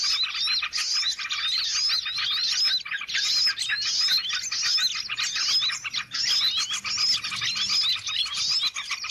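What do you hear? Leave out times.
Dense, loud chorus of many small songbirds chirping and whistling over one another without a break, a bird-lure (pikat) recording made to call small birds in, with bulbul calls such as yellow-vented bulbul (trucuk) and sooty-headed bulbul (kutilang) in the mix.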